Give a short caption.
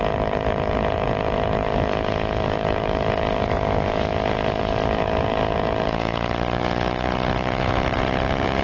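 Minibike's Honda GX160 single-cylinder four-stroke engine running hard at high, steady revs at speed.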